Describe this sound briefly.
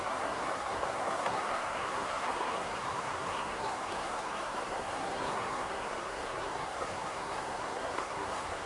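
Steady background hiss of open-air ambience, with a few faint clicks or taps scattered through it.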